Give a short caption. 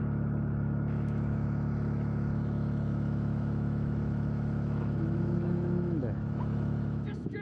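An engine running steadily, a loud, even drone with a low hum that holds unchanged throughout.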